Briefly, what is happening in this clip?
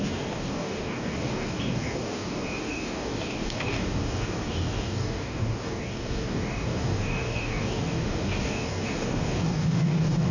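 Outdoor ambience with scattered short bird chirps and a faint steady hum.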